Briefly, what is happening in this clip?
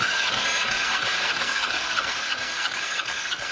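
Electric starter cranking the Yamaha R6 RJ11's inline-four engine for a compression test.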